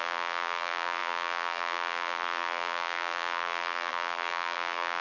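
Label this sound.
stream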